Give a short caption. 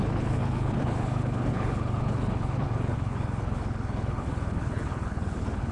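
Royal Enfield Bullet 500 single-cylinder motorcycle engine running on the road.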